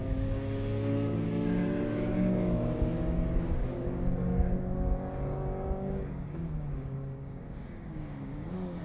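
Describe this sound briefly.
Several saloon race car engines accelerating out of a corner one after another, their notes climbing in pitch as they pass.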